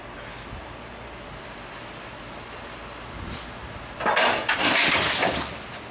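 Forklift-mounted steel dump hopper tipping its load into a steel dumpster: about three and a half seconds in, a loud burst of clanks and the rush of the loose load sliding out, lasting about a second and a half, over the steady low running of the forklift.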